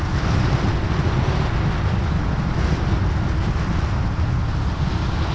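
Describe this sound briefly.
Steady rumble of wind on the microphone together with road noise from a vehicle driving along a paved road.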